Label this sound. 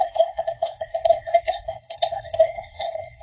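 sheep bell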